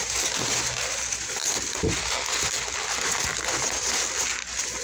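Foam packing peanuts rustling and crunching as hands dig through them in a cardboard box, with a few sharper clicks.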